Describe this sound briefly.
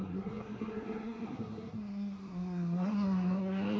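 Rally car engine, its note rising and falling several times as it accelerates, lifts off and accelerates again.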